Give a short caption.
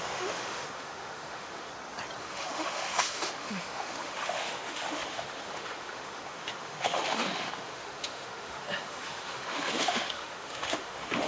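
Splashing in shallow muddy water as a person wades and sweeps a bamboo scoop net and hands through it, in irregular bursts.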